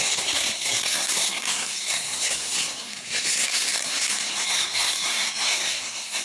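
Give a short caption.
Plastic wrapping crinkling as it is handled and pulled off the aluminium frame pieces of a fishing cart, almost without a break.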